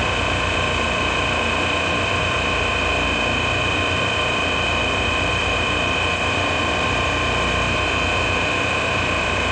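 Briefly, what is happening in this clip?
Supermarket low-temperature refrigeration rack's compressors running steadily: a loud mechanical drone with a high whine on top.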